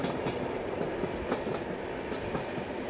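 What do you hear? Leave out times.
GM-built diesel locomotive and its passenger coaches running past, a steady rumble of engine and wheels on rail.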